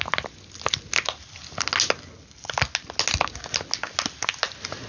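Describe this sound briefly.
Clear plastic packaging on a cardboard header card crinkled and crackled in the hands close to the microphone.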